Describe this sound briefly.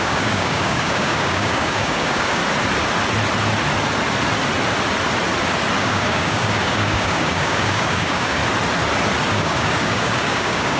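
Shallow rocky river rushing over stones in rapids: a steady, even rush of water.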